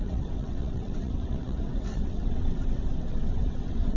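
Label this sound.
siren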